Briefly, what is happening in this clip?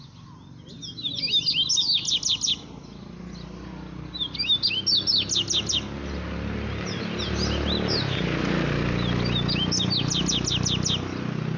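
Double-collared seedeater (coleirinho) singing.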